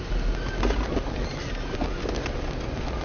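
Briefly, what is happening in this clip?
Jeep driving on a rough dirt trail: a steady low engine and tyre rumble with scattered knocks and rattles.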